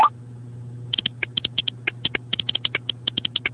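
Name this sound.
phone keyboard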